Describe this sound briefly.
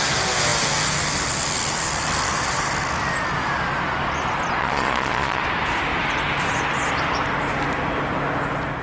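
OMPHOBBY M2 electric micro RC helicopter's direct-drive rotors whining at a steady speed.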